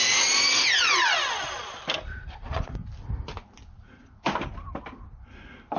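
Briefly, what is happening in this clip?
Hercules sliding miter saw cutting through a wooden board with the blade at full speed.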